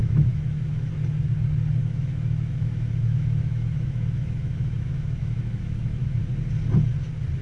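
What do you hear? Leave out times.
Military truck engine running while the truck manoeuvres slowly, heard from inside the cab.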